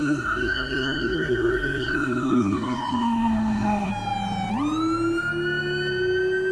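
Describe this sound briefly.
Police siren wailing: each cycle rises quickly in pitch, holds.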